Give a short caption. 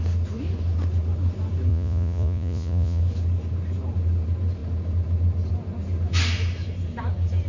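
Steady low rumble of a city bus heard from inside the passenger cabin as it drives.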